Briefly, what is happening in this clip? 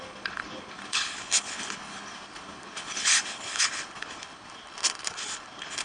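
Hand assembly noise of a metal nut and bolt being fitted to a 3D-printed plastic part: small clicks and scrapes.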